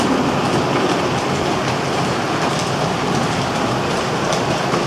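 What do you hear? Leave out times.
A long train of model four-axle tank wagons rolling past on model railway track: a steady rushing of small metal wheels on rail, with light irregular clicks from the rail joints.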